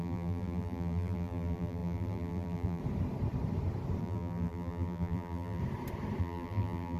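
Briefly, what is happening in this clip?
Combine harvester running steadily while cutting soybeans, heard from inside the cab: a constant drone of engine and threshing machinery with a faint steady whine.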